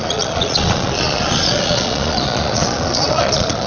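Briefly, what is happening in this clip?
Live sound of a youth basketball game in a gym: a basketball dribbled on a hardwood court, with the voices of players and spectators echoing in the hall.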